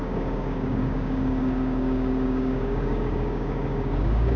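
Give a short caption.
Caterpillar wheel loader's diesel engine running and revving up and down as it maneuvers.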